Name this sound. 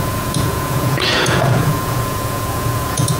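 computer mouse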